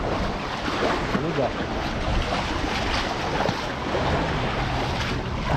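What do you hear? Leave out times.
Small sea waves washing onto a pebble beach and against shore rocks, with wind buffeting the microphone.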